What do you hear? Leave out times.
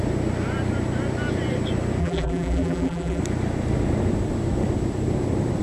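Steady low hum of the UC3 Nautilus submarine's engine running as the boat manoeuvres on the surface, with faint voices now and then.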